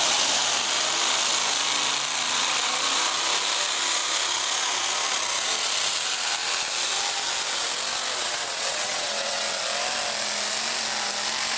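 Unlimited modified pulling tractor running at full throttle under load, a loud, dense mechanical din that is strongest near the start. The sound drops off sharply near the end.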